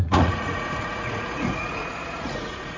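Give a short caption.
Toy garbage truck.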